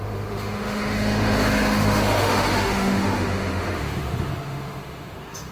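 A motor vehicle driving past, its engine and tyre noise swelling to a peak about one and a half seconds in and then fading away.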